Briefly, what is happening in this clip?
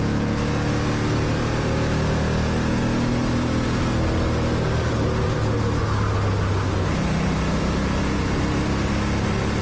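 Bandolero race car's single-cylinder Briggs & Stratton engine running loud and steady at racing speed, with small shifts in pitch.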